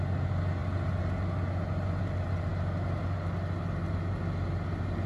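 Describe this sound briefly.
Claas Lexion 8900 combine harvester running under load while cutting barley: a steady low diesel drone mixed with the whirring of its header and threshing machinery.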